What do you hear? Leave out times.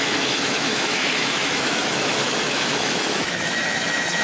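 Military helicopters running: a short stretch of loud low rotor and engine rumble.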